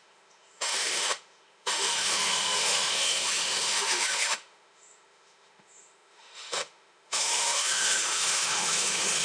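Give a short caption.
Power drill driving large screws into the joints of a spruce pole frame. The motor runs under load in a brief burst.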